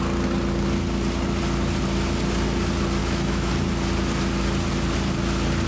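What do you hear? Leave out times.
Small motorboat's engine running steadily under way, with water rushing and splashing along the hull.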